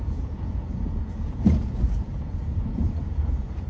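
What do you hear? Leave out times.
A car driving.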